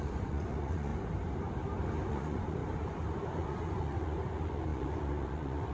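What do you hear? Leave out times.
Hankyu commuter train running, heard from inside the car: a steady low rumble of wheels on rails.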